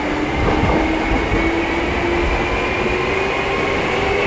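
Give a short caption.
Hankyu 6300 series electric train running, heard from inside the passenger car: the traction motor whine rises steadily in pitch as the train picks up speed.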